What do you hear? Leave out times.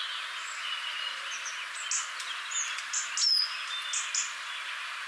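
Garden birdsong: several small birds singing.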